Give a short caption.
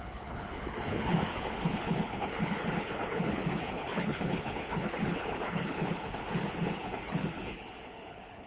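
Level-crossing warning bell ringing a steady, evenly repeated ding.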